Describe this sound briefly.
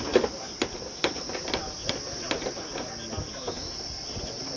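Steady high-pitched insect chorus.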